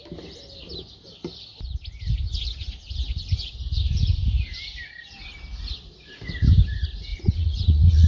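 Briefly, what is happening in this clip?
Small birds chirping continuously in a dense chorus, with low gusts of wind rumbling on the microphone.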